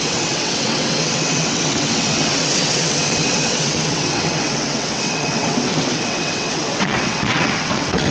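Steady running noise of CNC woodworking router machinery, with a faint high beep about once a second. Three short, loud bursts come near the end.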